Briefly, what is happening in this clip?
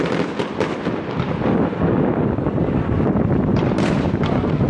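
Aerial fireworks display: a dense, unbroken run of bangs and crackles as shells burst one after another.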